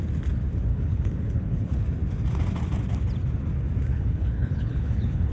Berlin Tempelhof Birds - dun crows
dun crows have taken over, picking sunflowerseed
Berlin, Germany, 13 November